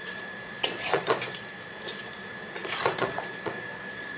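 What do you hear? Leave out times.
Metal spatula scraping and knocking against a metal kadai as raw chicken pieces are stirred into fried masala.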